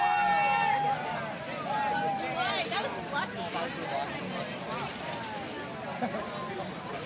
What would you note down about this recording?
Games at a church picnic. Recorded on a Zoom H4n.